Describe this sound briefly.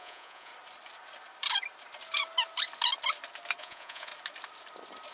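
Light clicking and rattling of thin galvanized wire being threaded by hand through overlapping chicken wire mesh.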